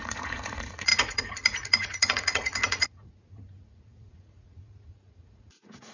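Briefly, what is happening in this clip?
Water poured into a glass mug.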